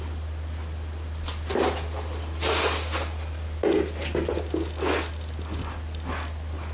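Hands gathering cut crochet hair off a hard floor: a few sharp knocks and scuffs about two and four seconds in, with rustling between them, over a steady low hum.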